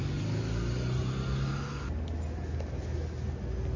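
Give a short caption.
A motor vehicle's steady low rumble.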